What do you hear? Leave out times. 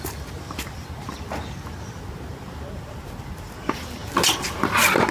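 Tennis racket striking a ball, with the ball bouncing and shoes scuffing on a hard court.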